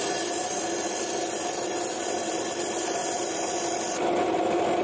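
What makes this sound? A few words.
abrasive saw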